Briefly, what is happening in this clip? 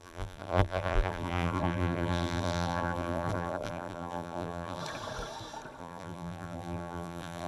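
Muffled underwater sound heard through a camera's waterproof housing: water swishing and gurgling in slow swells, broken by several hissing bursts of bubbles.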